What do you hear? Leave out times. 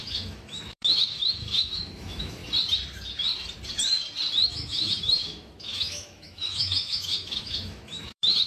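Male Gouldian finch singing.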